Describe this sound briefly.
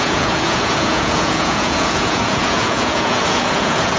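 Automatic facial tissue bag-packaging machinery running in a factory hall: a steady, even mechanical noise with a faint high steady tone, and no distinct strokes standing out.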